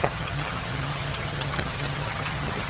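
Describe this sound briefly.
Steady rain falling on stone, grass and puddles: an even hiss sprinkled with sharp drop ticks.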